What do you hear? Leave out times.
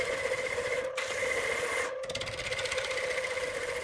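Wood lathe spinning a large wooden vase blank while a hand-held turning chisel cuts into it: continuous scraping and shaving over a steady hum.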